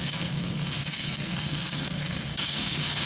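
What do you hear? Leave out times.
Raw spiced minced-beef kabab mixture being scraped out of a bowl with a spatula and gloved hand into a ghee-greased frying pan that has not been heated: scraping and a plastic glove crinkling, with a few sharp taps, over a steady hiss and low hum.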